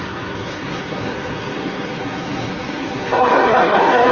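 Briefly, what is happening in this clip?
Long mixed freight train rolling past, its cars' wheels clattering steadily on the rails.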